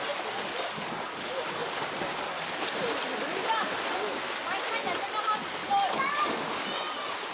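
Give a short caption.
Steady splashing of children swimming in a pool, with children's high voices calling out over it now and then.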